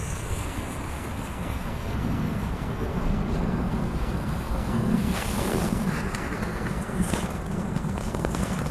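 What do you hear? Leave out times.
Tank-shaped novelty ground firework burning.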